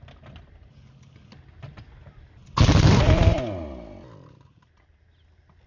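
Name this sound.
power tool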